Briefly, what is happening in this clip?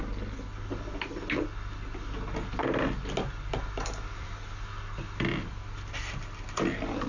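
Marbles played through a homemade cardboard Corinth (Japanese pinball) board: irregular sharp knocks and clicks as balls are shot up the lane, strike the paper-straw pins and drop into the cardboard scoring trays, with a few short rattles of balls rolling together.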